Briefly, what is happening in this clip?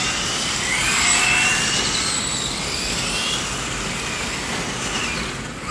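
Tamiya TT-02 1/10-scale electric RC touring cars racing, their electric motors whining up and down in pitch as they speed up and slow down.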